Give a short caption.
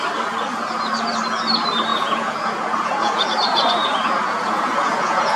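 Wild birds calling over a steady outdoor hum.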